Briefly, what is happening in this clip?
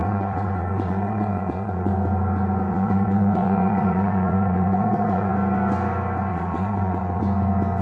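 A 26-inch vintage Zildjian Turkish tam-tam kept sounding with a soft mallet, a sustained shimmering wash with no sharp strokes.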